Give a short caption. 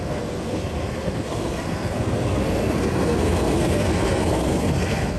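Freight train passing close by.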